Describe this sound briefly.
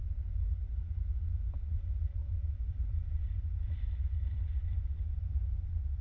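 Heavy, steady low rumble of a 1990 VAZ 21063 driving slowly along a bumpy dirt track, picked up by a camera mounted on its bonnet.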